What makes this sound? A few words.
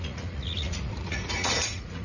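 hand saw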